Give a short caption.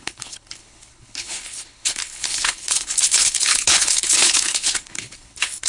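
Gloved hands handling trading cards in plastic sleeves and wrappers during a card break.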